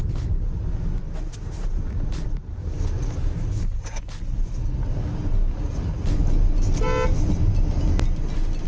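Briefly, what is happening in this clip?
Steady low rumble of road and engine noise inside the cabin of a Hyundai Creta being driven.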